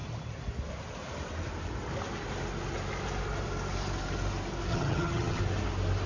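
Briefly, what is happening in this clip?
Yacht's engine running at low speed with water churning along the hull.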